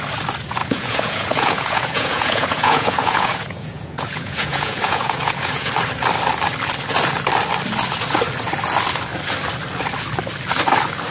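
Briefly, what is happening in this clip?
Crumbly concrete chunk being squeezed and broken apart by hand in a basin of water: gritty crackling as pieces crumble off, with splashing and trickling as the crumbs and grit drop into the water.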